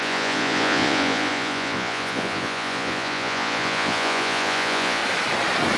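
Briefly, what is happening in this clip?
Pickup truck ploughing through deep flood water, its tyres throwing up a steady rushing spray that swells as it passes close.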